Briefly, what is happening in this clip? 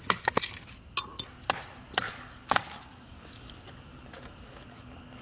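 Small hatchet chopping firewood on a wooden block.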